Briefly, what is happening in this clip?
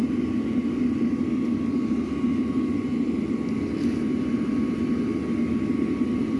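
Homemade refractory furnace running under forced air fed through its side pipe: a steady, even roar with a thin steady whine above it.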